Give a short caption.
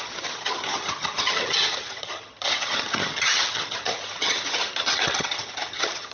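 Latex modelling balloons rubbing and squeaking against each other as they are twisted and hooked together, in irregular bursts of crinkly friction noise.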